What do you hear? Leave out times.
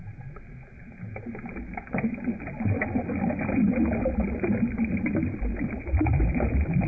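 Small waves lapping and washing onto a gravelly reservoir shore, an uneven splashing that comes in irregular swells and sounds dull and muffled.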